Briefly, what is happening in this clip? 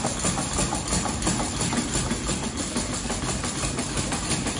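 Quadruped robot dog walking on a hard, smooth floor: a faint, rapid pattering of its feet tapping down.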